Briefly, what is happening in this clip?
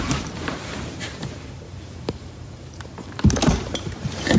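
A dog's claws clicking and scrabbling and its paws thumping on a hardwood floor as it pounces after a laser dot. The sound comes in four short bursts of clatter.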